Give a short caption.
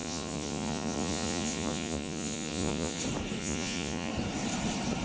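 Bell Boeing V-22 Osprey on the ground with a steady high turbine whine over a constant rushing noise, while its wing and folded-rotor nacelles swing into position.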